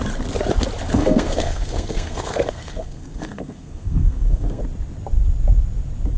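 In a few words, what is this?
fish splashing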